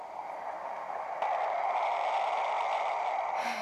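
A baby monitor's built-in soothing sound playing through its small speaker: a steady rushing noise with no tune or beat, stepping up in level about one and a half seconds in.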